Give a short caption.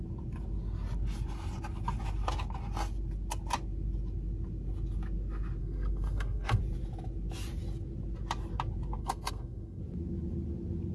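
Hard plastic trim parts being handled, pressed and pried: a sunglass holder snapped against the overhead console and a plastic pry tool worked into its edge. It gives scattered sharp clicks and short scraping rustles.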